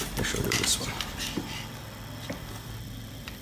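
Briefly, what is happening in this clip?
Handling noise: a few sharp knocks and rustles as a pressure washer's hard plastic parts, among them the spray lance, are lifted out of a cardboard box.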